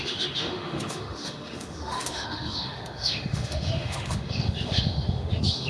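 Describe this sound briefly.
Caged quails moving about and calling: many short, soft chirps and scratchy taps over a low rumble.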